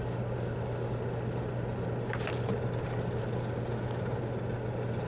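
Steady low hum of room noise, broken about halfway through by two quick clicks as a steam iron is picked up and set down on a folded cotton handkerchief to press it.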